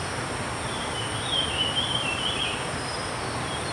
種瓜坑, 埔里鎮桃米里 - In the woods
Birds singing, In the woods, Sound streams
Zoom H2n MS+XY
Nantou County, Taiwan, 28 April 2016